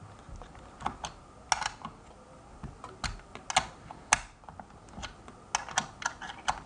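Irregular sharp clicks and light metal taps as a hand works the screws of a balance scooter's wheel-motor axle clamp block tight on its aluminium frame.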